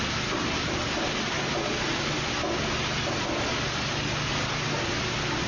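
Steady room hiss of air conditioning, with a few faint soft handling sounds.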